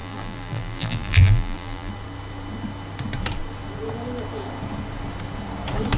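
Scattered computer keyboard and mouse clicks, a few at a time, with one louder knock about a second in, over a faint steady electrical hum.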